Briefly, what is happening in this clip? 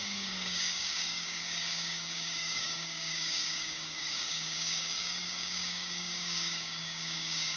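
Motorboat engine running steadily under way while towing an inflatable tube. Its pitch dips briefly.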